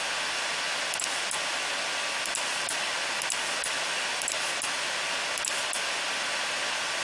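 Computer mouse button clicking as it is pressed and released to drag-rotate a 3D map. There are six press-and-release pairs about a third of a second apart, then one lone click near the end, over a steady hiss.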